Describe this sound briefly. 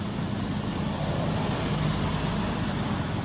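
Crickets trilling in one steady, high, unbroken note, over a low steady hum.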